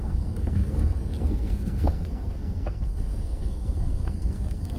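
2011 Subaru Outback rolling down a gravel track, heard from inside the cabin: a steady low rumble with a few faint ticks of gravel under the tyres.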